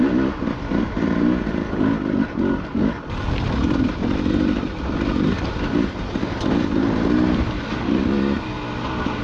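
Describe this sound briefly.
Dirt bike engine running under constant throttle changes, its pitch rising and falling as it revs up and eases off, with frequent short drops where the throttle is rolled off. Short knocks and clatter come through as the bike rides over rough ground.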